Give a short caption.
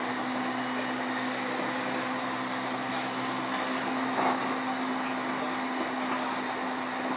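Interior running noise of a JR East E531-series electric train at speed, heard in motor car MoHa E530: a steady rumble of wheels on rail under a constant motor hum that creeps slightly higher in pitch.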